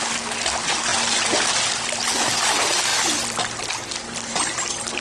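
Swimming-pool water splashing and sloshing as children swim, with many small irregular splashes that ease off somewhat partway through. A faint steady low hum sits underneath.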